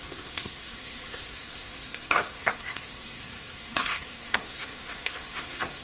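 Garlic and sliced chilli sizzling in olive oil in a frying pan: a steady frying hiss, with a few short sharp clicks over it.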